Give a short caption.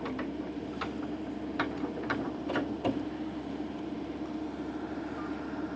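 Komatsu PC120LC-6 excavator's diesel engine running steadily under the operator's control.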